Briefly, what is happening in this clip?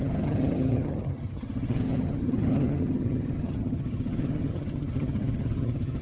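ATV engine running at low speed as the quad crawls over a rocky slab trail, its note rising and falling with the throttle.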